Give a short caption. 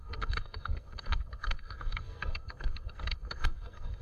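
Trail poles clicking against the ground in step with walking footfalls.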